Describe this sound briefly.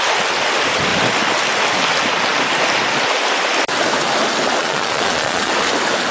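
Steady rushing of running water, like a stream.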